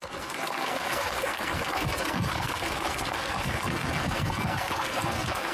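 A steady rushing noise with faint scattered crackles and a fluctuating low rumble underneath.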